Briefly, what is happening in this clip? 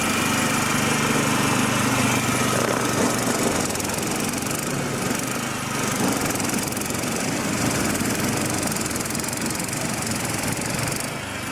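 Small engine of a MARKO tiller driving a belt-driven snow-thrower attachment, running steadily while clearing snow.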